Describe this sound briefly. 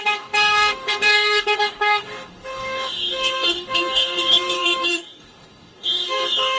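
Several car horns honking from a convoy of departing vehicles: short toots at different pitches overlapping.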